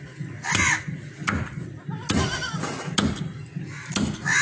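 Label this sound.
crow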